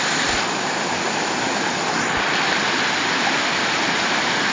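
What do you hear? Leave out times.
River rapids rushing over rocks, a steady noise of fast shallow water.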